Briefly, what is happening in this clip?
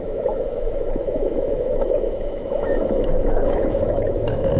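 Muffled underwater noise picked up by a camera in a waterproof housing as a diver swims: a steady hollow drone with irregular bumps and swishes from the diver's movement.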